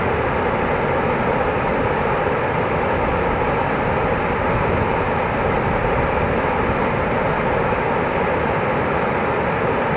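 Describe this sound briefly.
Steady rushing of creek water pouring over a low, wide rocky waterfall.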